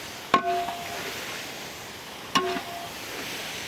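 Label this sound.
cooking pot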